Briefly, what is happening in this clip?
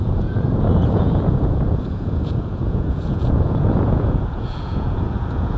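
Steady, loud wind buffeting on the microphone, mixed with street traffic noise from passing and idling cars, while the camera keeps moving along the sidewalk.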